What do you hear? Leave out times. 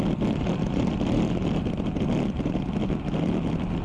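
Steady wind rush on a GoPro action camera's microphone while riding a road bike, mixed with the bike's rolling noise.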